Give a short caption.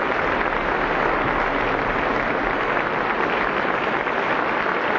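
Large concert-hall audience applauding.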